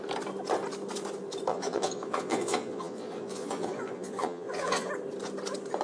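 Irregular metal clunks, knocks and scrapes as a Citroen C4's gearbox is wiggled free of the engine casting and lowered out from under the car, over a steady background hum.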